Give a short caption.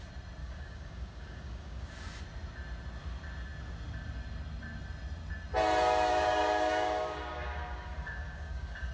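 Norfolk Southern SD70ACU diesel locomotive's air horn sounding for a grade crossing.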